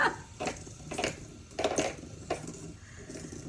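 Fidget spinner being spun and handled between the fingers: a faint whir with irregular clicks and knocks as it is flicked and caught.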